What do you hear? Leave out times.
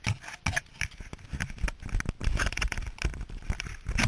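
Handling noise on a GoPro Helmet Hero Wide camera: fingers rubbing and scraping on its housing and mount, with many sharp clicks and knocks.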